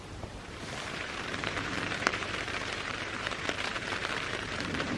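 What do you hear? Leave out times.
Light rain pattering on a tarp shelter overhead.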